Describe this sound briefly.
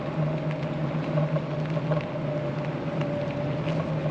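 E-bike riding along a paved path: a steady hum with the rolling noise of the tyres, unchanging in pitch.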